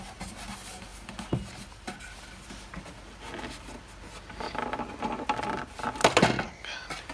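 Hands prying the bottom panel off an IKEA Eneby 30 speaker enclosure: irregular knocks and clicks of the case parts, a creak in the middle, and a loud sharp knock about six seconds in as the panel works loose.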